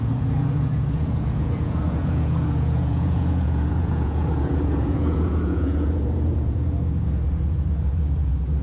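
Car engine running steadily with a deep, even low rumble.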